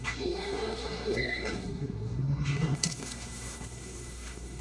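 Air fryer's touch control panel giving one short high beep about one and a half seconds in, over a steady low hum.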